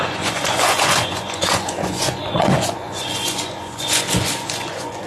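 Printed paper food wrapper and cardboard takeaway box rustling and crinkling as a wrapped item is pulled out of the box and handled, with a single knock about two and a half seconds in.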